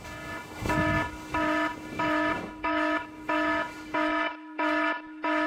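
Samsung smartphone alarm ringing: a pitched beep repeating about one and a half times a second, growing louder. There is a burst of rustling noise about a second in.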